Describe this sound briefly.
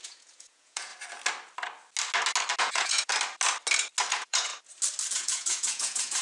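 Foaming cleaning solution faintly fizzing and crackling on a die-cast model car body, with a few soft rubbing clicks.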